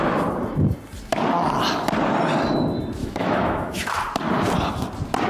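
Padel rally: the ball struck back and forth with rackets, a sharp pop about once a second, with a duller thud about half a second in.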